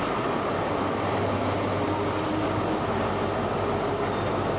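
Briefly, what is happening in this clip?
Class 43 HST power car's diesel engine running beside the platform, a steady low hum with a held tone above it.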